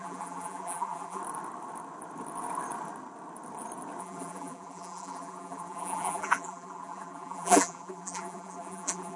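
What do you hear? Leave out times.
Steady road and engine noise inside a moving lorry cab, with small rattles and clicks from the cab fittings.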